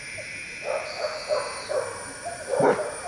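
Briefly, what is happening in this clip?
Hunting dogs barking: a few short sharp barks.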